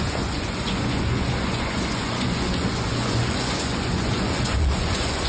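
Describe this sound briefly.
Heavy rain pouring steadily onto a stone patio and swimming pool, with strong gusting wind.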